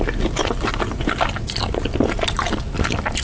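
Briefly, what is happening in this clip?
Close-up eating sounds of a cheese-filled ball with a crusty brown coating being bitten and chewed. Dense, irregular crunching and crackling of the crust runs through, mixed with softer chewing.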